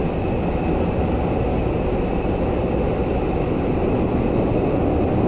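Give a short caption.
Tokyu 8500 series subway train running through a tunnel, heard from inside the car: a steady rumble of wheels and traction motors with a faint high whine underneath.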